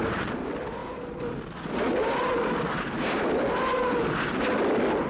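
Katyusha rocket salvo ('Stalin organ'): a series of rising-and-falling howls, about five of them, over a heavy rumbling noise.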